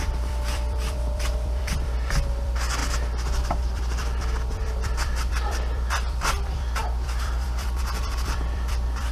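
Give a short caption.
Fingers and a cloth rag rubbing antique wax into the surface of paper: irregular dry scratchy strokes, with a low steady hum underneath.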